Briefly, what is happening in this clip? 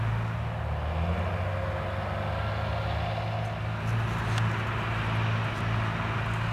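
John Deere 8210T tracked tractor's 8.1-litre six-cylinder diesel running steadily under heavy load, pulling a plough through soft, waterlogged ground.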